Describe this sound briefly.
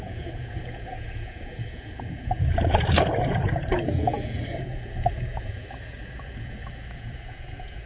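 Scuba divers' exhaled bubbles gurgling out of their regulators, heard underwater through the camera housing.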